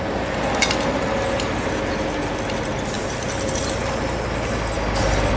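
Steady low rumble of vehicle engines running in a loading yard, with a faint steady tone and a few light clicks about a second in; it gets a little louder near the end.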